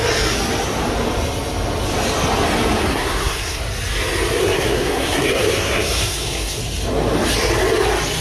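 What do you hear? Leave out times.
Water from a hose spraying onto a car's roof and newly fitted sunroof glass, heard from inside the cabin as a rushing hiss that swells and fades as the spray moves: a water leak test of the sunroof.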